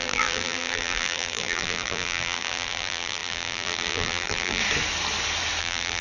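Curry simmering with a steady sizzle and bubble in a metal kadai, while a metal ladle scrapes and clinks against the pan a few times.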